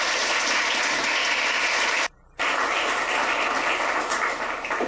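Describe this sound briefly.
Audience applauding, a steady clatter of many hands clapping.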